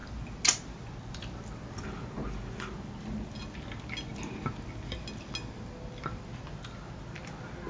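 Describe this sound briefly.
Close-up chewing of soft stewed beef.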